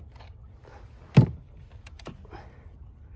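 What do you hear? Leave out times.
Cordless electric ratchet backing out the mounting bolts of a transmission fluid cooler. First a few light clicks and taps as the tool is fitted.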